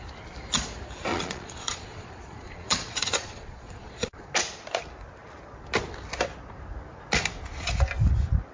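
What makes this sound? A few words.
strikes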